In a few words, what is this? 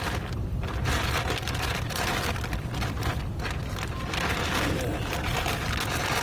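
fish handling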